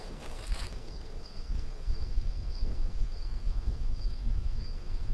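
An insect chirps in a high, even pulse about twice a second over a steady low rumble of wind on the microphone. There is one short noise about half a second in.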